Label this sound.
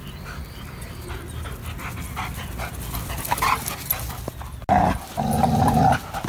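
dog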